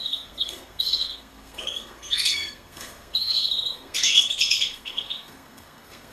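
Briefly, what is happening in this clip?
Linnet × canary hybrid singing.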